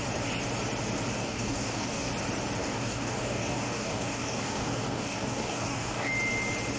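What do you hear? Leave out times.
Mazda CX-9 engine idling steadily.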